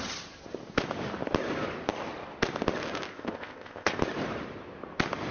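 Funke Kamuro firework battery firing shot after shot: about eight sharp bangs, roughly one a second, with a dense noisy wash lingering between them.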